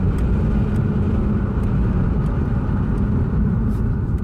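Car driving, its engine and tyre noise heard from inside the cabin as a steady low rumble, with a few faint clicks.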